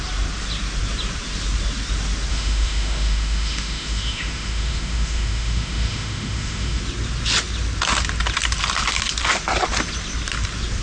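Footsteps crunching on dry stony, leaf-strewn ground, a short run of steps in the second half, over a steady low rumble. Faint scattered bird chirps are heard earlier.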